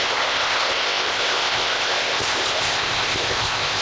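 Shallow river running over pebbles: a faint, steady rush of water.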